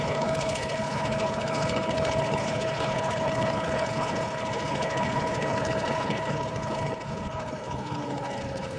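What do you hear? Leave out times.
Claas Jaguar 960 forage harvester running loud, with a high steady whine from its drive.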